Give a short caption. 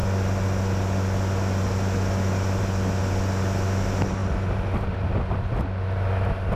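Outboard motor on a jon boat running steadily at cruising speed, a loud, even drone that holds one pitch.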